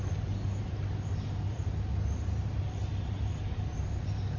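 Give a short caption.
Steady low drone of traffic on the concrete bridge overhead.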